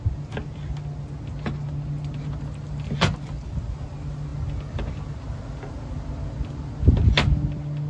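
Chef's knife slicing through raw butternut squash and knocking on a plastic cutting board: a few sharp knocks a second or two apart, the loudest about two and a half seconds in and a heavier cluster near the end. A steady low hum runs underneath.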